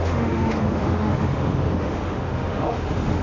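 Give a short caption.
Sportfishing boat's engines running steadily under loud wind and water noise on the microphone.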